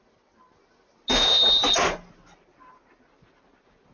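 Geo Knight DK25SP air-assist swing-away heat press finishing its press cycle: a short hiss of released air with a steady high beep over it, starting suddenly about a second in and ending under a second later as the press opens.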